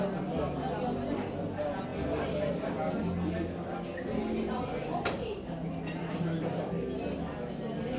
Maastricht, Pays-Bas - Noisy bar
A noisy and very busy bar during the lunchtime.
Maastricht, Netherlands